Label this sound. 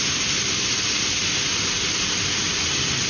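airbrush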